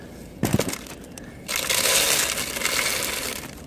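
Bird seed being poured from a container into a hanging bird feeder: a dry, rattling hiss of seed lasting about two seconds, preceded by a brief knock about a second in.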